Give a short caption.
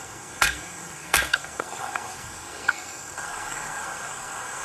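Wooden baton striking the spine of a knife to split kindling.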